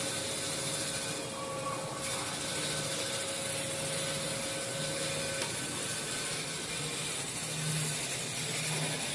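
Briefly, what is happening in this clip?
Band-saw paper log cutter running, its blade slicing through a tissue paper log into rolls.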